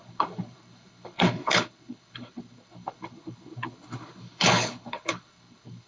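Drawing on paper: faint scattered taps and clicks, two sharper knocks about one and a half seconds in, and a short scratchy stroke a little after halfway, over a faint low hum.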